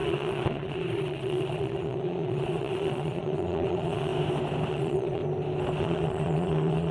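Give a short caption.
A 26-seat aluminium jet boat running at speed through rough water: a steady engine drone over the rush of spray and wind, with a few short knocks as the hull meets the chop.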